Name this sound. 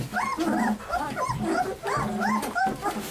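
puppies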